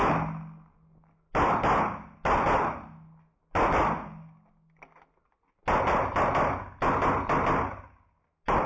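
CZ 75 Shadow pistol fired in quick pairs of shots, several strings of double taps separated by short pauses, each shot ringing out briefly.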